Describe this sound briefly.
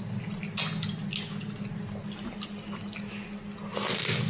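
Mouth sounds of eating blue swimming crab.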